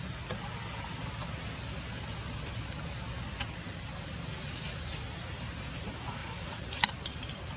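Outdoor background: a steady low rumble with a faint, steady high-pitched whine. A few sharp clicks come near the end.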